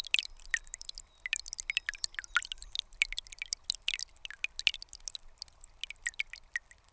Soundscapes > Nature
Tiny Marble Stream not Dense Water
river, stream, Water, waterstream, creek